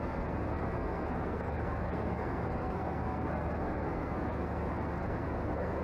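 Steady low rumble and hum of a standing train's diesel engines running, even throughout with no distinct events.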